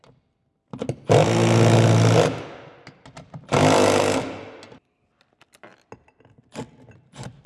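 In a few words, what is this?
impact driver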